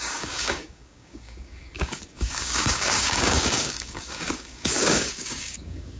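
Packaging on a vinyl record being torn open and crinkled, in three spells of tearing, the longest and loudest in the middle.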